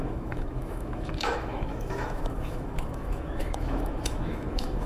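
Close-miked chewing of a sesame-coated fried pastry: mouth sounds with scattered sharp clicks and crackles, one louder crackle about one and a half seconds in.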